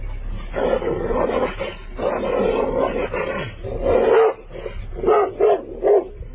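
Large dog barking at close range: long, rough bursts of barking, then three short, sharp barks near the end.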